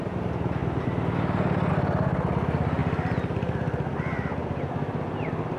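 A vehicle engine running past, a steady low pulsing hum that swells about one and a half seconds in and then fades. A few short high bird chirps come near the end.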